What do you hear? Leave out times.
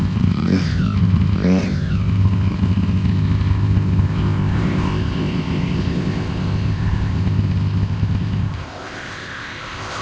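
Triumph Street Triple's inline three-cylinder engine through a Two Brothers aftermarket exhaust.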